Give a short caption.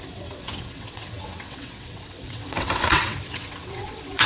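Chef's knife chopping red onion and peppers on a hard cutting board.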